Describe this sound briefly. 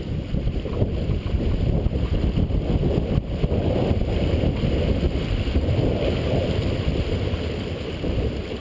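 Strong wind buffeting the microphone over water rushing and splashing along the hull of a heeled sailboat.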